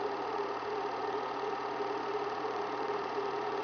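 8mm film projector running steadily: a continuous mechanical clatter over a low hum.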